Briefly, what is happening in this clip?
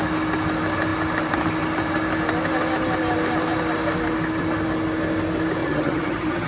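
Garden shredder running steadily.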